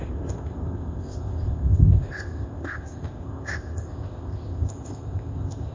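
Birds calling: three short calls between about two and three and a half seconds in, and scattered small high chirps. Under them runs a steady low rumble on the microphone, with a brief louder bump about one and a half seconds in.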